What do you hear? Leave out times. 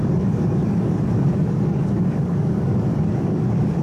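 Steady in-flight cabin noise of a Boeing 787-9 heard at a window seat: an even, low drone of the engines and the air rushing past the fuselage, unchanging throughout.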